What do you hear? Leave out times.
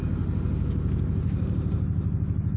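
Tanaka ECS-3309 top-handle chainsaw's two-stroke engine idling on its own, a steady low running note that pulses evenly.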